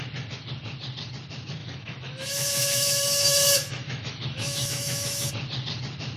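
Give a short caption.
Battery-powered plastic toy train running on its track, a steady motor whir with a fast rattle.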